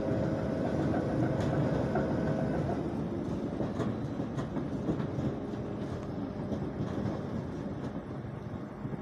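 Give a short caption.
ROPA Maus 4 sugar beet cleaner-loader running steadily while its conveyor loads beet into a truck: a mechanical drone and rattle.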